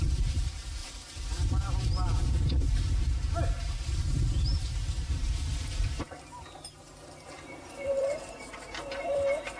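Outdoor field ambience: a low wind rumble with a few faint passing calls, which cuts off abruptly about six and a half seconds in. After that it is quieter, with a few short, low, pitched calls.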